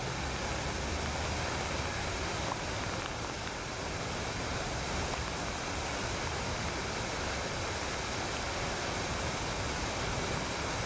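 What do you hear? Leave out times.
Flood-swollen waterfall pouring over rocks: a loud, steady, dense rush of water.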